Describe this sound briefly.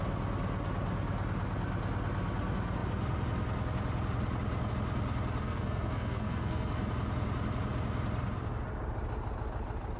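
A vehicle engine running steadily.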